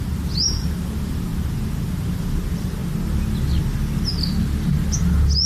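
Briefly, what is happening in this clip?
Birds calling.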